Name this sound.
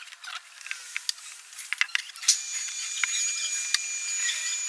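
aerosol spray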